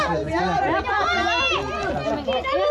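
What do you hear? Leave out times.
A group of children talking and calling out over each other.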